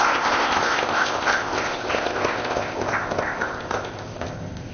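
Audience applause: dense clapping that thins out about four seconds in.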